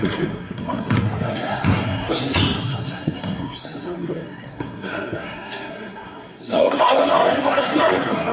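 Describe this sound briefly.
Basketball game on a hardwood gym court: the ball bouncing and players and onlookers calling out.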